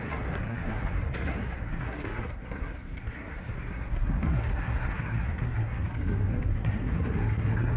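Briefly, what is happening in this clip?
Mountain bike tyres rolling and crunching over a gravel singletrack, with wind buffeting the camera microphone and a few louder knocks from the bike over bumps.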